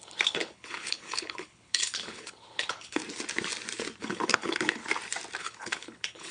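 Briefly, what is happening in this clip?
Hard plastic candy containers and toy figures clattering and knocking against each other, with cardboard boxes and wrappers rustling, as a hand rummages through a box: a dense, irregular run of small knocks, clicks and rustles.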